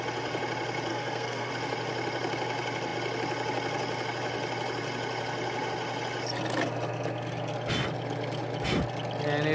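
Drill press running with a steady hum as its bit cuts a hole through the side of a galvanized steel reducer coupling. Near the end come a few short, louder scraping noises as the bit breaks through.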